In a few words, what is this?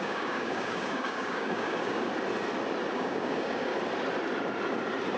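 train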